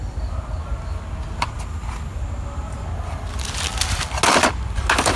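Plastic toy car dropped into a plastic bucket of toy vehicles: one sharp clatter about four and a half seconds in, then a few lighter knocks as it settles.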